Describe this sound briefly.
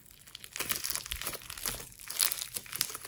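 Green floam, slime packed with small foam beads, being squeezed and stretched by hand.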